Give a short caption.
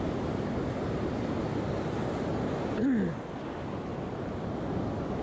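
Small, flat ocean surf washing and foaming over the sand at the water's edge: a steady rush of water.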